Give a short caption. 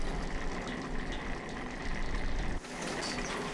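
Ski surface lift's return bullwheel and haul cable running, a steady mechanical hum.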